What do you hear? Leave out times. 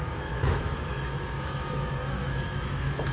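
Bruno custom curved stairlift's drive motor running as the chair travels along the rail: a steady electric hum.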